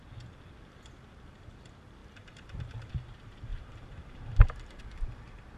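Handling and movement noise: scattered light clicks and a few soft thumps, with one sharp loud knock a little past halfway.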